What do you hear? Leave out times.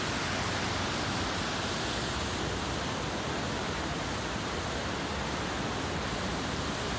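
Ottawa River rapids in spring flood.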